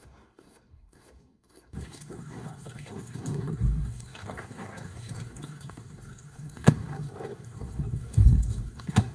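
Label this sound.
water tap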